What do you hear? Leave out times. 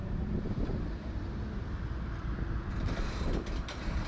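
Diesel engine of a Komatsu PC220LC tracked excavator running steadily as the machine swings its empty bucket back from the dump truck to the rubble pile, a low drone with steady engine tones.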